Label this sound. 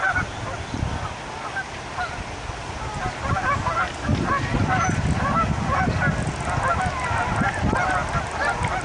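goose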